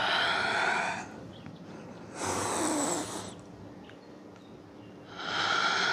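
A woman breathing deeply and audibly, three long breaths about three seconds apart.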